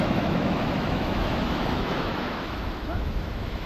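Surf breaking and washing up a beach around the feet, with wind on the microphone.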